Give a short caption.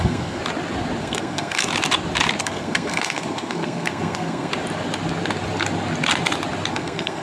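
Plastic Rubik's cube being turned by hand.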